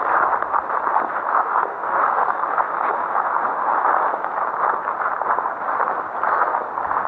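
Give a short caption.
Continuous rustling and crackling of tall grass and weeds brushing against legs and camera, with irregular footsteps on a grassy path, muffled as through an action camera's housing.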